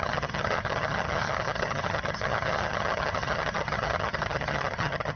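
Aerial fireworks shells bursting overhead in quick succession: a dense, continuous crackle over a low rumble of booms, the rumble growing deeper about five seconds in.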